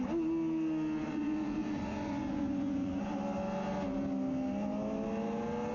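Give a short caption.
Supersport motorcycle engine heard from the rider's seat at track speed, with wind rush.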